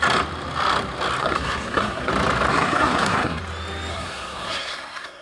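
Corded electric power saw cutting into a wooden deck railing: a loud, rough cutting noise for about five seconds that dies away near the end.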